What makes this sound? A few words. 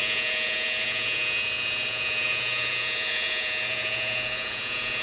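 rotary polisher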